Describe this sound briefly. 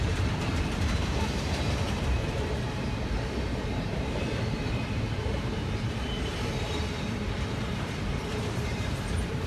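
Double-stack intermodal container train's well cars rolling past.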